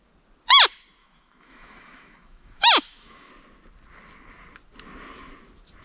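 Roe deer lure call blown twice, about two seconds apart: short, loud, high squeaks that fall in pitch, imitating a doe's or fawn's call to bring in a buck. Quiet rustling follows.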